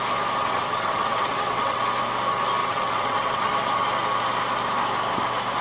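Steady mechanical hum of the aquarium's water pumps driving the current, with a constant faint whine over it.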